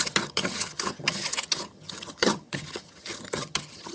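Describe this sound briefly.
Slime squeezed and kneaded by hand, giving a quick run of sharp wet clicks and pops from trapped air.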